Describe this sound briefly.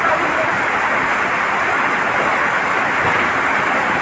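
Steady rushing noise at a building fire, with scattered short distant shouts.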